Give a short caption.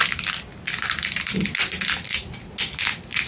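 A Toxic Waste lemon hard sour candy being chewed in the mouth: a string of faint, irregular clicks and crackles.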